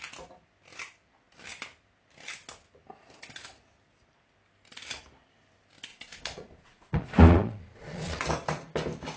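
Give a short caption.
Knife slicing through raw carrot and parsnip held in the hand.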